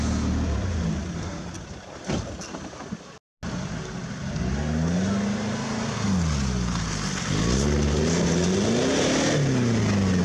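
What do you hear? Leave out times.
4x4 SUV engine revving hard while climbing a steep slope: the pitch rises, holds and falls again several times.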